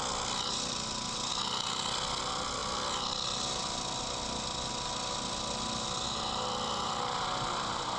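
Small hovercraft's engine and propeller running steadily as the craft moves slowly over snow.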